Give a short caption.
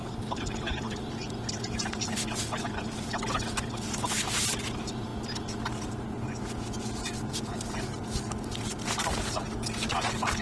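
Sheets of paper rustling, crackling and sliding on a wooden bench as they are folded and creased by hand with a wooden bone folder.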